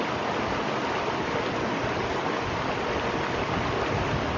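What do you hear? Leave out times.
Shallow mountain river rushing over rocks in small rapids: a steady wash of water noise.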